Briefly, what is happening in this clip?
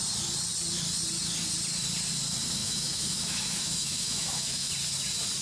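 Forest ambience of insects.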